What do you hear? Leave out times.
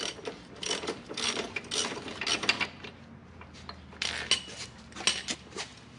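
Half-inch ratchet with a 19 mm socket clicking in bursts as body-mount bolts are loosened, the pawl ratcheting on each back-stroke, with short pauses between runs of strokes.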